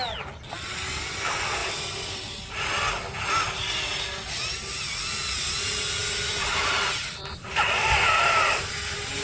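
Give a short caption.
Small electric motors and gearboxes of Huina RC construction machines whining, the pitch rising and falling as they are throttled up and down, with a few brief stops.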